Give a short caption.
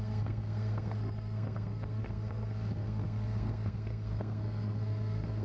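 DJI Phantom quadcopter's motors and propellers running in a low hover, heard close from the camera on the drone itself: a loud, steady drone with a low hum and a stack of overtones, its pitch wavering slightly now and then.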